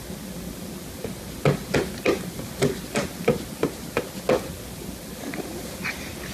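A toddler's hands slapping a plastic high-chair tray: about eight sharp slaps in quick, slightly uneven succession over about three seconds, starting about one and a half seconds in.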